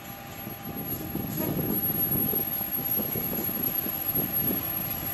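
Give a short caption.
V/Line N-class diesel-electric locomotive hauling a passenger train slowly along the platform.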